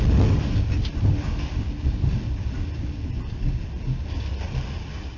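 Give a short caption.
Tornado wind and low rumbling heard inside a locomotive cab.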